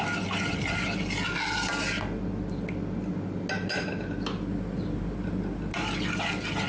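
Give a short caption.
A metal spoon stirs and scrapes a thick white flour sauce in a steel pan, with small clicks of the spoon against the metal.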